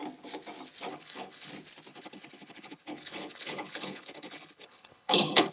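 Steel puller parts clicking and rubbing as a puller crossbar and its threaded rods are fitted onto a bearing separator clamped behind a car's wheel hub bearing. A louder metallic clatter comes about five seconds in.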